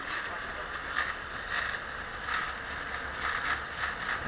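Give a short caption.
A band saw blade sharpening machine running: its motor hums while the grinding wheel works the blade tooth by tooth.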